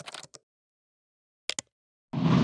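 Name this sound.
keyboard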